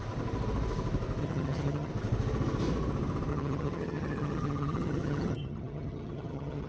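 Motorcycle engine running on the move, with dense road noise. About five seconds in it drops abruptly to a quieter, steadier engine hum.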